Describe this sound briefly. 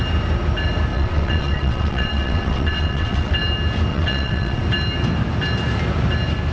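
Freight train passing close by.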